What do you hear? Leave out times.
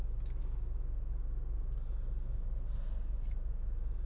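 Heavy truck's diesel engine running with a steady low rumble, with scattered light clicks and rattles.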